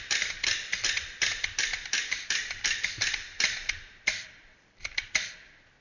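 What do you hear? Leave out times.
Airsoft fire.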